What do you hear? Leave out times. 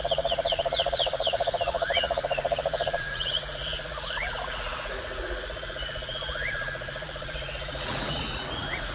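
Nature ambience of frogs and insects.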